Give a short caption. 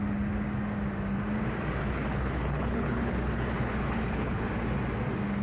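Rear-loader garbage truck's diesel engine running as the truck pulls away.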